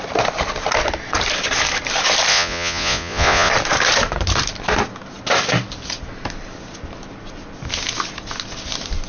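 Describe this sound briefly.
Foil trading-card pack wrappers crinkling and being torn open by hand, in irregular bursts of rustling.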